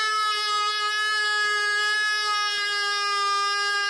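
A woman's voice holding one long, loud, high note on an open vowel at a steady pitch.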